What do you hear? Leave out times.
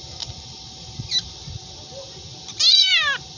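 A caged black drongo mimicking a cat's meow.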